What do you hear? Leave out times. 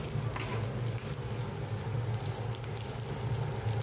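Green beans and squash sizzling steadily as they fry in a pan, over a steady low hum, with a few brief knocks of the stirring spoon against the pan.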